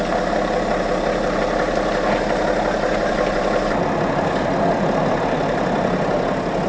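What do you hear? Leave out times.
BMW 7 Series engine running at idle as the car creeps forward at walking pace under Remote Control Parking, with no one inside.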